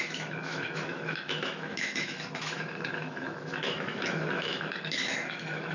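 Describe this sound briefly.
Glass marbles rolling down a pine HABA wave-groove slope and a wooden chute: a steady rolling rumble with dense rattling clicks as they knock against the wooden groove walls and clink against each other in a plastic catch bowl.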